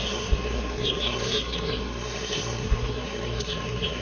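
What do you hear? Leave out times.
Barred Rock chicks, about two and a half weeks old, peeping: many short high chirps scattered irregularly throughout, over a steady low hum.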